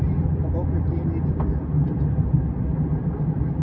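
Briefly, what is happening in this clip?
Cabin noise inside a moving Toyota Vitz 1.0 hatchback: a steady drone of its small three-cylinder engine and the tyres on the road.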